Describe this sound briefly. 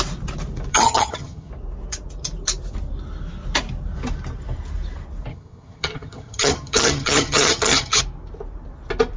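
Socket ratchet clicking in repeated short, rapid runs, stroke after stroke, as the 9/16-inch bolts holding the steering column under the dash are loosened.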